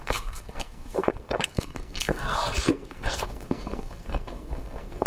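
Close-miked chewing and biting of a soft bready pastry: irregular sharp mouth clicks, with a brief rustling crunch about halfway through.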